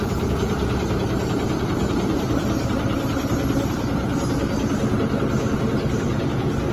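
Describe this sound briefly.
Ashok Leyland multi-axle truck's diesel engine idling steadily.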